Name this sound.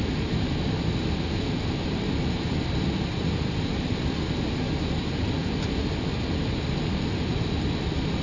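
cockpit alarm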